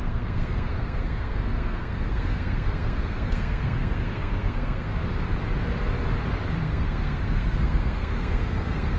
JinBei Park, Taipei City - Morning in the park
Morning in the park, Traffic Sound, Environmental sounds, Birdsong
Binaural recordings
Taipei City, Taiwan